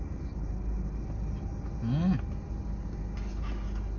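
A man chewing a mouthful of food gives a short rising "mmm" hum about two seconds in, over a steady low rumble inside the car cabin.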